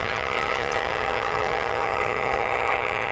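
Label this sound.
model train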